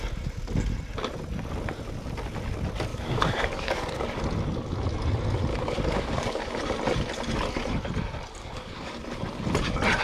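Mountain bike rolling over dirt singletrack: constant tyre and drivetrain rumble with the bike rattling and knocking over bumps, the sharpest knocks about three and nine and a half seconds in.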